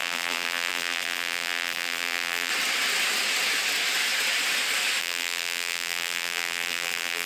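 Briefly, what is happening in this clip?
O gauge model trains running at high speed around the layout track: a steady whir and rattle of motors and wheels on the rails.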